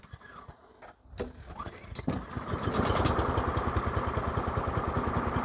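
Honda HRC216 mower's single-cylinder Honda GSV160 engine starting: it catches about two seconds in and then runs steadily with an even, rapid beat.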